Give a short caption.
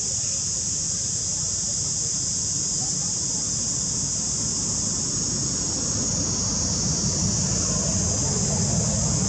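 A dense insect chorus droning steadily at a high pitch, with a faint low rumble beneath.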